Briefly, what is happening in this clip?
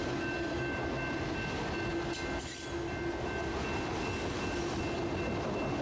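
Freight train of autorack cars rolling past a grade crossing, wheels clacking on the rails with occasional sharp clanks. A steady ringing tone carries over it, which fits the crossing bell ringing while the gates are down.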